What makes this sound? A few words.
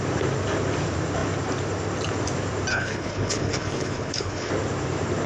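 chopsticks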